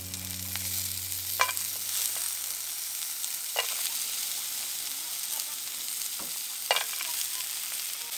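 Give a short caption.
Food sizzling as it fries in a pan, with sharp clicks now and then from a utensil stirring and tapping against the pan.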